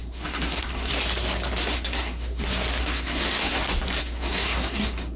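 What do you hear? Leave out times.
Plastic bubble wrap and packaging being handled and pulled apart, an irregular crinkling and rustling.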